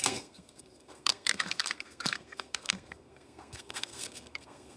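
Irregular small clicks, taps and rustles of objects being handled close to the microphone, with louder clicks about a second in and again around two seconds in.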